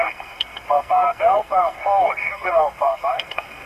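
A distant amateur station's voice received on 10-metre single-sideband through the Elecraft KX3 transceiver's speaker: thin, narrow-band speech in short phrases, the station PD4SAM calling in.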